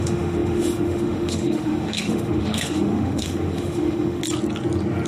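A person biting into food held in the hand and chewing it close to the microphone, with sharp, irregular crunching clicks about once or twice a second.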